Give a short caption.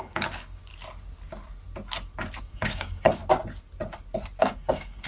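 Plastic pearl and fishbowl beads clacking and crackling against each other and a glass dish as a plastic spatula stirs them through wet clear glue.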